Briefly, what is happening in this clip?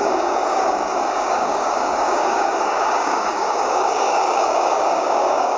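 Large football stadium crowd making a steady, loud wash of noise.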